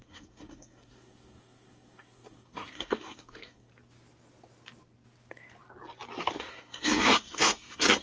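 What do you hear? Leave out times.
Paper being handled and shifted.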